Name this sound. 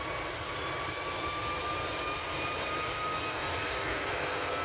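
jet engine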